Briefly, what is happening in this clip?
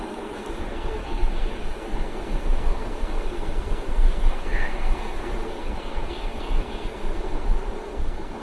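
A honeybee colony roaring loudly as its nuc is opened and frames are moved: a steady, dense buzz of many bees, with a low rumble underneath. The roar leaves the beekeeper wondering whether he dropped the queen.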